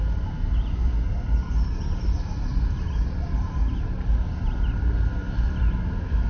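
Outdoor woodland ambience: a steady low rumble on the microphone while walking, with a few faint, brief bird chirps now and then.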